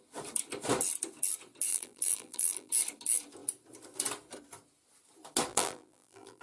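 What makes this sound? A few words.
ratchet wrench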